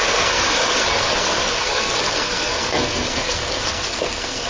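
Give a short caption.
Strained tamarind pulp sizzling loudly as it hits hot oil with fried cumin in a pan, the hiss slowly dying down.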